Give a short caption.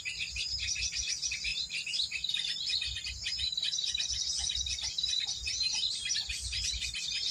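Small songbirds chirping and calling.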